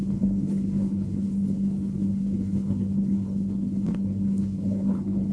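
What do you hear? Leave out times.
Steady low electrical hum.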